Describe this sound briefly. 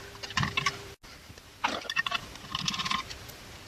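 Small metal hardware being handled and fitted by hand onto a radio panel: irregular light clicks, taps and scrapes of screws, nuts and solder lugs.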